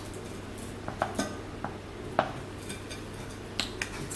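A plastic squeeze bottle of sauce being opened and tipped over a plate: a handful of short sharp clicks and light knocks, the loudest at the very start and about halfway through, with dishes clinking.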